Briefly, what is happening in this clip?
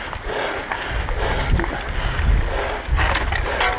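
Mountain bike ridden up a dirt trail, heard from a rider-mounted camera: wind buffeting the microphone and the rumble of tyres and frame over the dirt, with a few rattles and clicks from the bike over bumps.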